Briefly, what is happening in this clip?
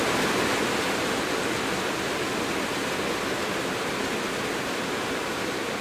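Strong rain falling on a metal roof, heard from beneath it.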